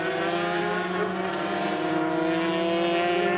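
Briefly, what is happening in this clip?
Racing sidecar outfit's two-stroke engine at full throttle, heard from a helmet camera on board, its note climbing slowly and steadily as the outfit accelerates along the straight.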